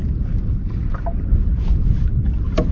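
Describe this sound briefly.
Steady low rumble of wind and lake water around a small boat, with water moving against the hull. A few light knocks and clicks sound through it.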